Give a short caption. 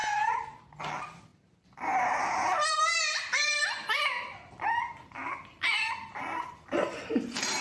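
French bulldog puppy whining and yelping.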